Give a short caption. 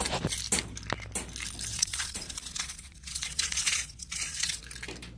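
A bunch of keys on a lanyard jangling and clicking as a key is worked into the cabinet door lock of a Keymaster arcade prize machine, in short irregular rattles.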